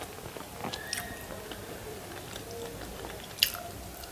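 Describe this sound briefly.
A person biting and chewing hard-boiled eggs coated in masala gravy, picked up close by a clip-on microphone: irregular sharp mouth clicks and smacks.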